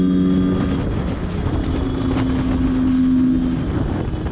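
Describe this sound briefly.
Honda CRM125's two-stroke single-cylinder engine running at steady revs while riding.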